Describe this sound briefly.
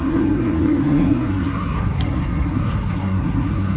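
Mallard ducks quacking now and then over a steady low hum and rumble.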